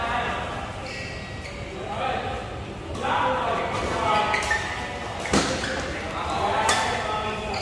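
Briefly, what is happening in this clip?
Badminton rackets striking a shuttlecock during a rally, a string of sharp hits at irregular intervals. The hits echo in a large metal-roofed hall.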